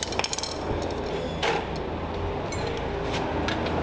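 Metal hand tools clinking against the pump unit and its bracket while it is being unbolted: a quick run of sharp clicks at the start, then single clinks about a second apart.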